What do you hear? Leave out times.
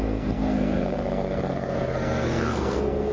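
Kawasaki motorcycle engine under way, its pitch climbing and dropping again and again as the rider accelerates and changes gear, with wind rushing over the microphone.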